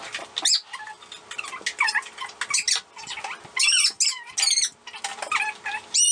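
High-pitched, squeaky chirping in short speech-like bursts with gliding pitch: children's voices sped up so that they squeak like chipmunks.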